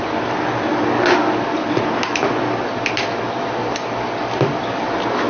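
Short sharp clicks of a small red-lit 12 V toggle switch being flipped on and off by hand, about eight clicks spread irregularly, some in quick pairs, switching a solar charge controller on and off. A longer scraping handling noise comes near the end.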